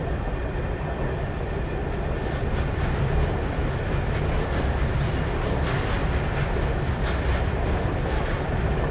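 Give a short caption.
Goods train of Indian Railways open box wagons rolling past close by.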